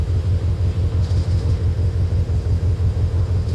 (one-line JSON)
{"title": "Sveio, Norwegen - Norway, Valevag, sheep meadow", "date": "2012-07-22 11:45:00", "description": "Walking to direction Valevag. Standing near to a sheep meadow at a farm house, listening to a motor ship passing by on the Bomlafyord. Birds chirping in the bushes nearby.\ninternational sound scapes - topographic field recordings and social ambiences", "latitude": "59.71", "longitude": "5.48", "altitude": "39", "timezone": "Europe/Oslo"}